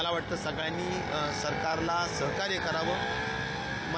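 A man speaking Marathi close to the microphones, in continuous speech.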